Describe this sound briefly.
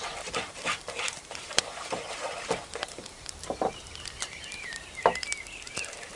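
Twig whisk beating batter in a bowl: quick, irregular clicks and taps as the twigs strike the bowl.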